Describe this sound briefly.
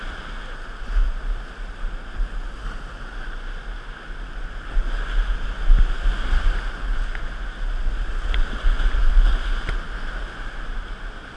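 Whitewater rapids rushing around a kayak as it is paddled through them, the water noise swelling and easing, with a few sharp knocks.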